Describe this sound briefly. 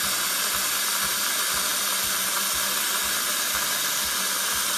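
Tap water running from a bathroom faucet into a filling sink.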